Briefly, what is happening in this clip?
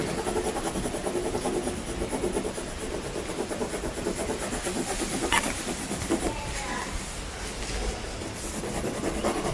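Pencil drawing on paper: faint, quick scratching strokes of the lead on the sheet.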